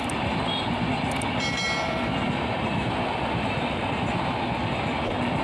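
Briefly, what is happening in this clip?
Shatabdi Express LHB passenger coaches rolling past at speed: a steady rumble and clickety-clack of wheels on the rails.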